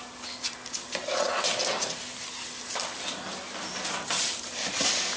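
African grey parrot making short rough, harsh noises, the angry sounds of a hen guarding her nest site, mixed with light taps and scuffs on the floor.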